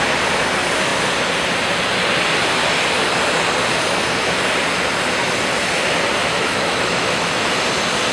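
Steady, even jet roar of a Boeing 787 airliner touching down and rolling out along the runway.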